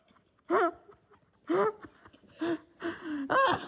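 A person laughing in a put-on character voice for a Shrek toy: several short bursts of laughter about a second apart, the last one the longest.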